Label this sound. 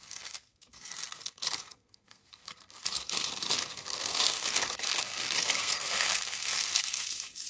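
plastic wrapping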